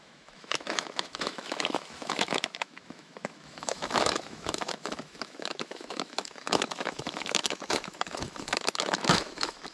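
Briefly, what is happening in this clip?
A foil freeze-dried meal pouch being handled, crinkling and crackling in irregular bursts.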